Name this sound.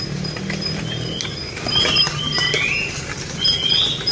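birds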